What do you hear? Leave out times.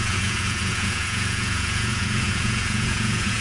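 A homemade vibration-drive cart running: a small electric motor belt-drives an eccentric rotor weighted with a screw, giving a steady hum under a rattling, shaking noise as the cart vibrates on the table.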